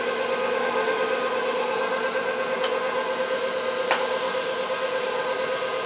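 KitchenAid stand mixer running steadily with its paddle beating a thick cake batter, a constant even motor hum. A single light click about four seconds in.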